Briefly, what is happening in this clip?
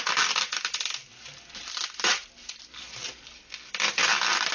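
Bubble wrap and plastic film crinkling and crackling under hands picking at the wrapping, in several bursts.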